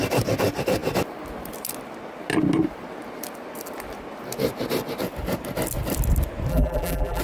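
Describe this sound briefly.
Knife slicing onions on a wooden cutting board.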